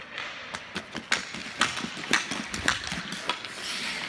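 Sharp clacks of a hockey stick blade striking the puck and the ice during stickhandling, irregular at roughly two a second.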